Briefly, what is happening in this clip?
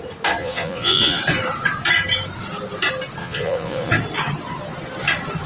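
Iron tyre lever knocking and scraping against a steel car wheel rim as the tyre bead is pried off: a string of irregular, sharp metallic clinks with a short ring.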